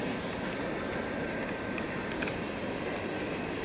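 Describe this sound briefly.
Empty coal-coke hopper cars of a freight train rolling past at steady speed, a continuous rumble with the wheels clattering over the rail joints.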